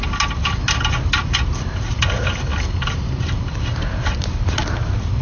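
Light metallic clicking from under the car as the 13 mm oil pan drain plug is turned back in: a run of small ticks, a few a second, in the first half, then a single click later. A low, steady background rumble runs underneath.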